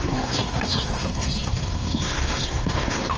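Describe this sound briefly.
Muscovy ducks feeding from a tray of wet grain mash: faint, scattered clicks and pecks of their bills in the feed.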